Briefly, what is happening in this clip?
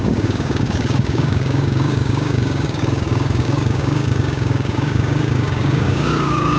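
Motorcycle engine running under way. The engine note rises and falls several times with the throttle.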